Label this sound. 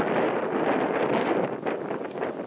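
wind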